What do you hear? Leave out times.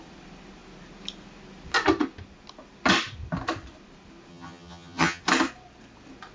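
Plastic and metal clicks and knocks as the shredding disc and the lid of a GB National ST 830 food processor are fitted.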